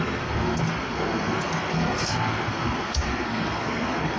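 Computer mouse clicks: a few faint ones, then one sharper click with a low knock about three seconds in, over a steady background hiss.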